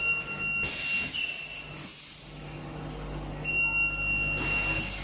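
Aseptic bag making machine working: four short bursts of compressed-air hiss from its pneumatic actuators over a steady low machine hum. A steady high tone sounds twice, for about a second and a half each time, at the start and again a little past the middle.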